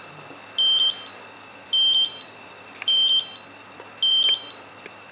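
Alarm clock beeping: high-pitched bursts of several quick beeps, repeating a little more than once a second.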